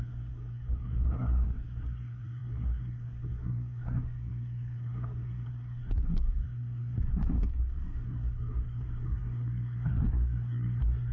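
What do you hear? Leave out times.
Underwater sound in a koi pond: a steady low hum from the pond's pump.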